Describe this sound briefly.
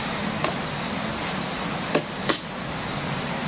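A chorus of tropical forest insects chirring steadily.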